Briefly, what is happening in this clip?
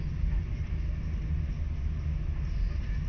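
Steady low rumble of a Class 390 Pendolino electric train running at speed, heard from inside the passenger carriage, with a few faint clicks.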